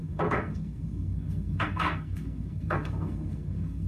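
Stage props being picked up and set down by hand: four short scuffs and bumps, spaced about a second apart, over a steady low room hum.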